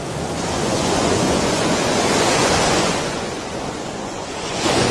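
Ocean surf washing onto a beach: one wave swells up and recedes, and another comes in near the end.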